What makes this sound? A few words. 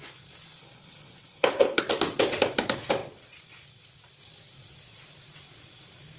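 tile tapping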